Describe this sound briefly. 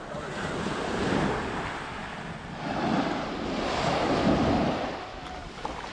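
Small waves washing up onto a sandy shore.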